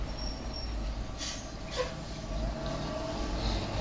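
A heavy road vehicle passing outside, a steady low rumble, which the listener calls really loud.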